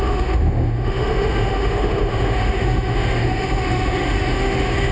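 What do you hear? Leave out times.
Race car at speed on a track: loud engine running with heavy wind rumble on the exposed camera microphone.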